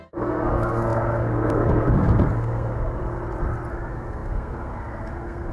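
Bombardier Q400's twin Pratt & Whitney PW150A turboprops at takeoff power on the takeoff roll: a steady propeller drone with a low hum over a rumble. It swells about one and a half seconds in, then settles.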